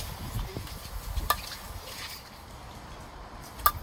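Two sharp cracks of a golf driver striking the ball off the tee, about one and a half seconds in and again near the end, each with a brief metallic ring. Low wind rumble on the microphone underneath.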